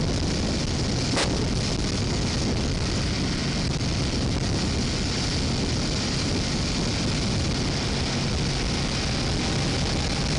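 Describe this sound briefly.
Steady wind rush on the microphone of a motorcycle at road speed, over the steady running of a 2005 BMW F650CS's single-cylinder engine.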